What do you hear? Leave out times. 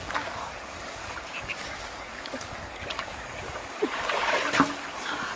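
River water sloshing and splashing around a person wading and reaching into the grassy bank, in irregular swells.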